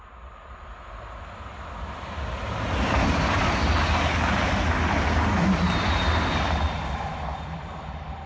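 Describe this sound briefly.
Allegro (class Sm6) high-speed electric train passing at speed.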